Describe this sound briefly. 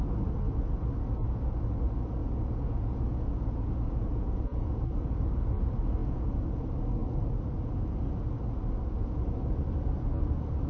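Steady low rumble of a car driving at highway speed, about 60 mph, heard from inside the cabin.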